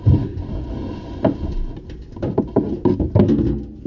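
Scattered knocks and clunks of an over-the-range microwave being handled and worked loose from under a wall cabinet: one about one and a half seconds in, then a run of them near the end.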